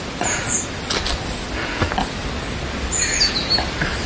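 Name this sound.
birds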